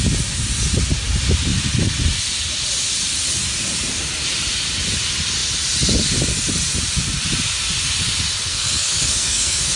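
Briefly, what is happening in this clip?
Steam locomotive SJ 1916 hissing loudly as steam blasts from its open cylinder drain cocks while it creeps forward.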